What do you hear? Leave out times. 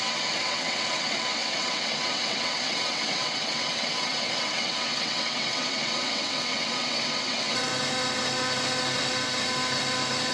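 Metal lathe running slowly.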